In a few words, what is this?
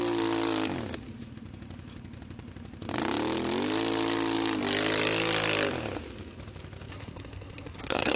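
ATV engine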